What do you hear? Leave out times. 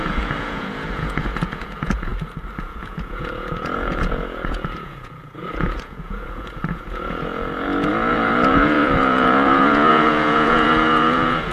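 2014 Honda CRF 250's single-cylinder four-stroke engine heard up close on board while it is ridden around a motocross track, revving up and down in long pulls as the throttle is opened and shut.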